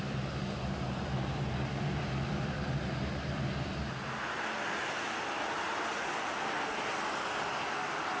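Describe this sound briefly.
CN-235's twin turboprop engines and propellers running as the aircraft taxis.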